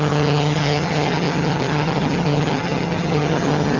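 A pack of dirt-track stock cars racing around the oval, their engines running hard in a loud, steady drone, with one car passing close near the end.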